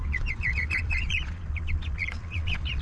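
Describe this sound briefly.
A flock of young chickens peeping while they feed, a steady run of many short, high calls, now and then overlapping, with a few soft taps among them.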